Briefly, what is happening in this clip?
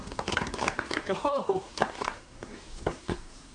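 Plastic sport-stacking cups clacking rapidly as two stackers run their 3-6-3 and 3-3-3 sequences, upstacking the cups into pyramids and sweeping them back down on stacking mats: a dense, fast run of sharp plastic clicks.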